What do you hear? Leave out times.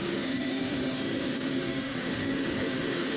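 Gas-turbine auxiliary power unit (APU) running steadily at full start-air output, a constant jet roar with a low drone and a faint high whine. It is blowing start air into a Concorde Olympus 593, which is being turned over but does not light because its fuel line was not connected.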